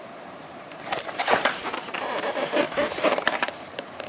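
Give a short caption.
Cardboard retail box of a gaming mouse being handled by hand: bursts of rustling, scraping and light knocks as it is gripped, turned and set down.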